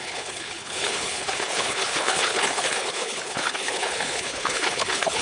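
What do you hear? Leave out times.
Electric dirt bike on a trail: the motor's whine slides up and down in pitch with speed over a steady rushing noise.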